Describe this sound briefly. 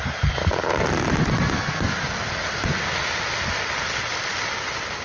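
Aerial fireworks crackling densely.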